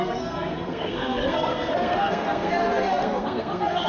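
Crowd chatter: many voices talking over one another at once, a steady hubbub from spectators and players around a kabaddi court.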